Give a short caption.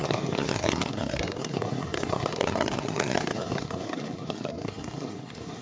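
Ariane 5 rocket roaring at liftoff, its Vulcain core engine and two solid rocket boosters firing.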